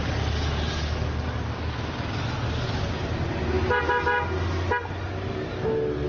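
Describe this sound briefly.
A stream of motorcycles passing one after another, their engines running in a steady low rumble, with horns honking.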